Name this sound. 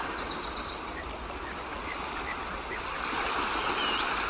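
water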